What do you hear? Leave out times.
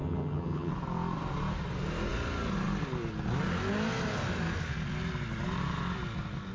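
Snowmobile engines running, revved up and down several times.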